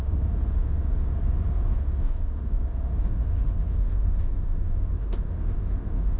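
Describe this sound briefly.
Car driving at steady speed, heard from inside the car: a constant low rumble of engine and road noise.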